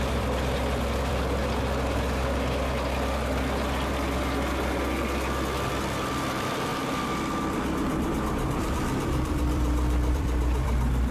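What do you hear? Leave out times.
Trackless MT5 tractor's engine running steadily.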